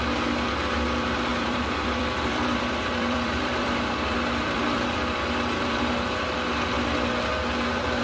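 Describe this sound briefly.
Milling machine spindle motor running steadily at about 1000 RPM, turning a ball bearing edge finder, with a hum made of several fixed tones.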